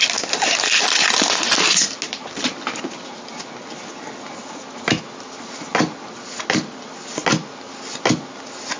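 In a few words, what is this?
trading cards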